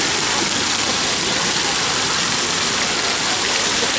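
Spray from a floating pond fountain falling back onto the water: a steady, even patter of droplets on the surface, like rain.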